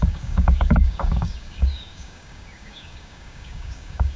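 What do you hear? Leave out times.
Irregular knocks and bumps of gear and hands against a canoe.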